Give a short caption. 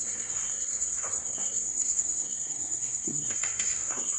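Noodle-eating sounds: chopsticks clicking and scraping in a plastic bowl of noodle soup.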